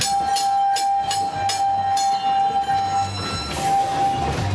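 Vintage electric streetcar arriving, its whistle sounding one long steady tone that breaks off about three seconds in and then starts again. Quick clicks run over it for the first couple of seconds.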